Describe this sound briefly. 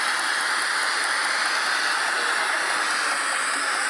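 Gas torch burning with a steady hiss.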